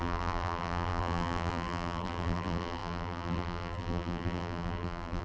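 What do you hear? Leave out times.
Wind buffeting an action camera's microphone on a moving bicycle, a constant low rumble.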